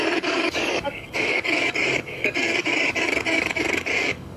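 Ghost-hunting spirit box sweeping through radio stations: a choppy stream of static and clipped radio fragments that breaks up several times a second, with a few brief drops partway through.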